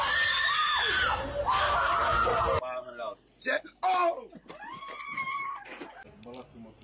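People screaming in fright: a long, loud, high scream for about three seconds that cuts off abruptly, followed by shorter cries and shouts.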